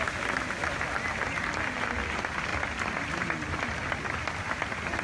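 Crowd applauding: a dense wash of clapping with a few sharp, close hand claps standing out.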